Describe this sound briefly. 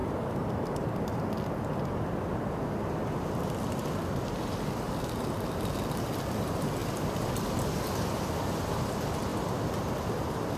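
Steady rumbling background noise, strongest low down.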